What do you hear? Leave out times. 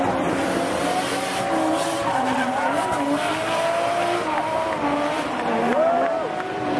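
Drift car engine revving hard.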